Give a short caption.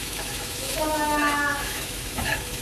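Egg omelette sizzling in oil in a non-stick frying pan as a slotted metal spatula scrapes and pushes at it, with sharp clicks of the spatula against the pan.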